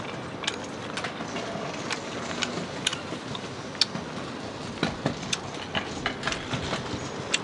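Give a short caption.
A person chewing a mouthful of noodles close to the microphone, with many scattered small wet clicks and smacks of the mouth over a steady low background hum.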